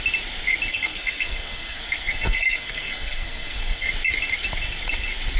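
Steady rush of a mountain stream, with short runs of a high, repeated chirping call over it and one faint knock near the middle.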